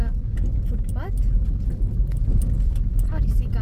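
Steady low rumble of a road vehicle on the move, with brief voices about a second in and again near the end.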